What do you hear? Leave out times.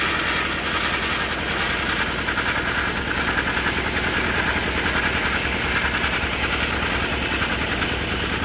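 John Deere 70 two-cylinder tractor engine running steadily under belt load, driving an antique circular sawmill.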